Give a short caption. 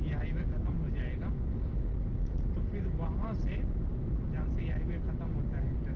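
Steady tyre and engine noise inside a car cruising at highway speed on a concrete expressway, a constant low drone with no change in pitch.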